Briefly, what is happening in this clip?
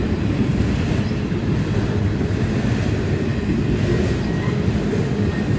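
Long string of autorack freight cars rolling past at track speed: a steady, loud rumble of steel wheels on rail.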